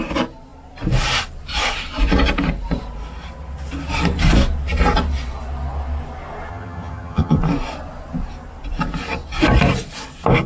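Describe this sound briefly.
Kitchen knife working on a wooden cutting board.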